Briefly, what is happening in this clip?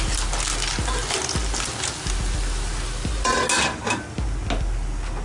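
Clams and napa cabbage simmering in a frying pan with a light sizzle. Chopped leek goes in.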